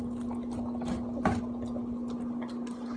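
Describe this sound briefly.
Basenji–Pharaoh Hound dog eating wet raw food from a stainless steel bowl.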